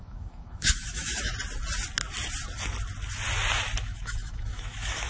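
Rustling and rubbing noise that starts suddenly with a click about a second in and carries on steadily, crackling here and there.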